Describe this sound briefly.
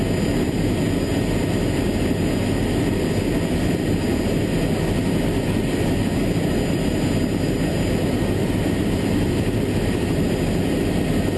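Helicopter engine and rotor running steadily in flight, a loud continuous drone heard from inside the cabin.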